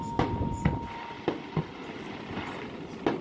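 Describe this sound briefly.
Fireworks going off.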